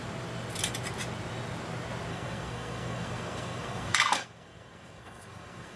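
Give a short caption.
Udon boiling in a square metal mess tin on a gas stove burner: a steady hiss with a low hum.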